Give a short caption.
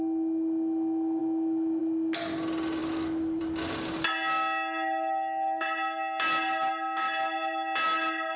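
Church bell swinging and ringing.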